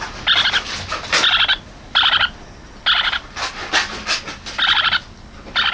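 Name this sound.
parakeet chick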